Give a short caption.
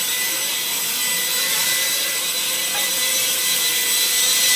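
Walkera Ladybird mini quadcopter's four small coreless motors and propellers whining steadily in flight.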